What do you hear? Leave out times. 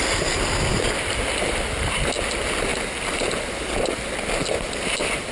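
Footsteps on a snow-covered road in an uneven series of soft steps, with low wind rumble on the microphone.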